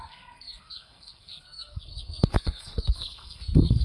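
Chicks peeping over and over in high, short, falling chirps, with a hen's brief cluck early on. A few sharp taps come about halfway through, and a low thump near the end is the loudest sound.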